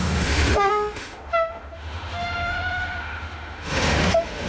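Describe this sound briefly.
Diesel locomotive horns sounding in many short blasts of different pitches, spliced one after another with abrupt cuts, over the low rumble of passing trains.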